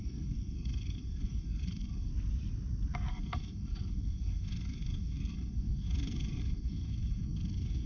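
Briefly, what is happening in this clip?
Grey-and-white tuxedo cat purring steadily while a hand strokes its head.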